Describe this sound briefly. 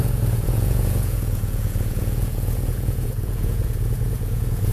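BMW motorcycle engine running steadily at low revs while the bike creeps slowly into a parking spot.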